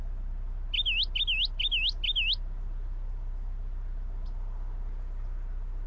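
A songbird calling four quick, identical whistled notes in a row, each dipping and then sweeping sharply upward, about a second in. A steady low rumble lies underneath throughout.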